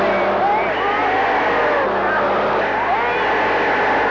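A motor vehicle's engine running steadily under a noisy rush as it is pushed, with women's voices crying out in short, straining calls over it.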